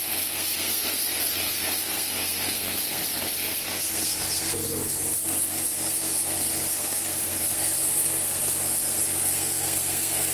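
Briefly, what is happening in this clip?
Tractor engine driving a Bhagta multicrop thresher, running steadily as crop plants are fed in, a continuous hum with a hiss of chaff being blown out.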